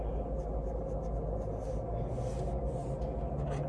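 A paintbrush stroking watercolor onto laser-cut birch plywood: soft, faint scratching over a steady room hum, then one sharp click near the end.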